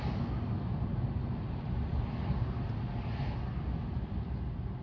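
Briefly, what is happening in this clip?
BMW E46 316i's 1.9-litre four-cylinder engine heard from inside the cabin, pulling away and accelerating.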